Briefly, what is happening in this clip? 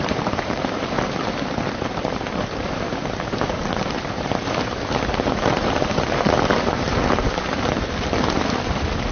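Heavy rain pouring steadily, a dense patter of drops striking the ground and nearby surfaces, getting a little louder as it goes on.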